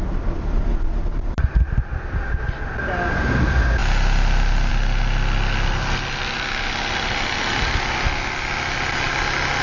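A loud, steady motor hum, changing in tone a couple of times in the first four seconds.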